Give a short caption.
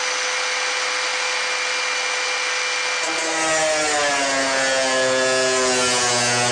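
Angle grinder cutting through the sheet-steel roof panel of a Nissan NV400 van.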